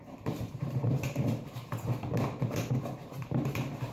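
Hands squishing and slapping through a sticky fluffy-slime mixture of glue and foam soap in plastic bowls, making irregular squelches.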